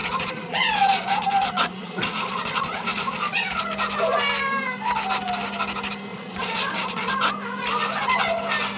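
Graphite mechanical pencil scratching on paper in short sketching strokes, each about half a second to a second long, with brief pauses between them. Several drawn-out calls that fall in pitch sound over the strokes, and a steady low hum runs underneath.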